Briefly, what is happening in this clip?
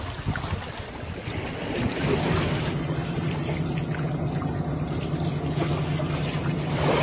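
Sea waves washing and splashing against the boulders of a rock breakwater, swelling and ebbing, with some wind noise on the microphone.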